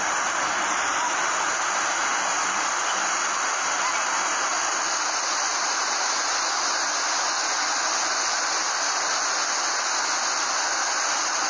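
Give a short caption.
Waterfall rushing: water pouring over a rock cliff gives a steady, dense rushing noise that holds the same level throughout.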